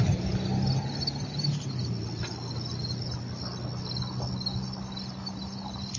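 Insects chirping steadily in a pulsing rhythm, repeating several times a second, over a low steady hum. Footsteps scuff on the pavement, loudest at the start.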